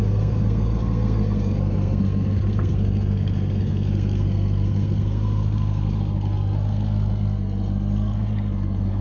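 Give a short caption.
2021 Ram 1500 TRX's supercharged 6.2-litre V8 running steadily at an even, low pitch as the truck crawls and flexes through an off-road articulation obstacle.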